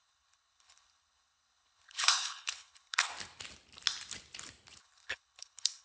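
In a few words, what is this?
slime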